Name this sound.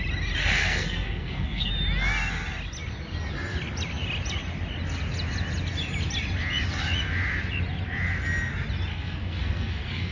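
crow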